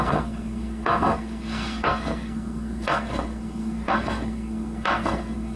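A steel bench scraper chopping down through soft dough onto a plastic cutting board: a sharp tap about once a second, seven in all, each followed by a lighter tick.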